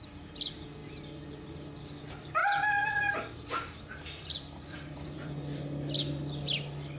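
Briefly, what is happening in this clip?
Small birds chirping in short, quick falling notes, on and off.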